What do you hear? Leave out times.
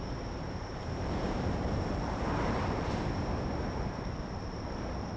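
Road traffic on a bridge: a steady rumble.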